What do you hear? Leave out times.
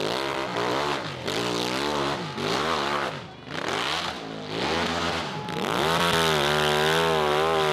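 Dirt bike engine on a hill climb.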